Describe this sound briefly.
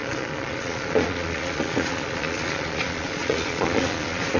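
Grated bottle-gourd halwa sizzling in ghee in a kadhai as a wooden spatula stirs it, with irregular clicks and scrapes of the spatula against the pan. The milk and sugar liquid has fully cooked off, so the mixture fries rather than bubbles.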